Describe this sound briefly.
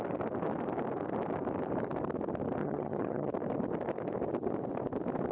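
Steady, even rushing of wind noise with no distinct events.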